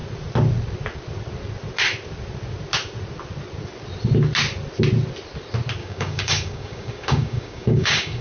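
Plastic back cover of a Samsung Galaxy Note 2 snapping into place: about a dozen sharp clicks at irregular intervals as its clips catch one by one while fingers press around the edges.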